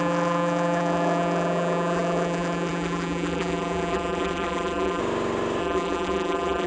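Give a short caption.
Small portable generator engine running steadily at a constant speed.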